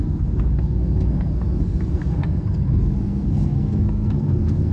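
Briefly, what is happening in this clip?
Car driving, heard from inside the cabin: a steady rumble of engine and road noise, with the engine note rising and falling as the speed changes.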